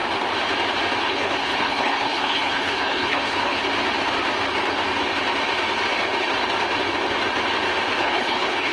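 Loud, steady running noise of passenger trains on the rails, heard at a barred coach window while another passenger train passes close alongside on the next track.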